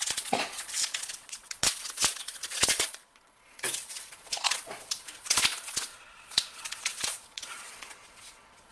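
A foil trading-card pack being torn open and its wrapper crinkled in the hands: a run of crackling rustles that quietens near the end.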